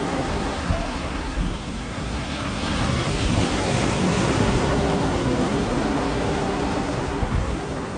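Steady rushing noise of wind on the microphone and the sea around a small open boat, swelling a little about two and a half to five and a half seconds in.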